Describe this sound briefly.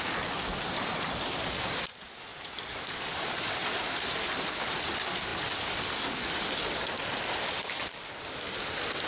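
Heavy hail and rain pelting the ground, a dense steady hiss and clatter.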